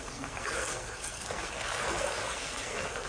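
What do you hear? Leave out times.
Splashing of a man swimming in a river, his arm strokes churning and slapping the water.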